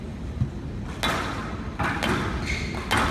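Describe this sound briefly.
Squash rally on a glass court.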